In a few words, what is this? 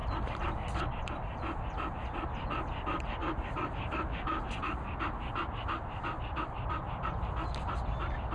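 dog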